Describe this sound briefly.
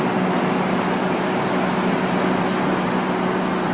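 A steady mechanical hum, like a small motor running at constant speed, over an even, constant hiss.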